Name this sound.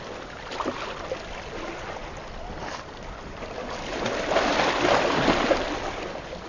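waves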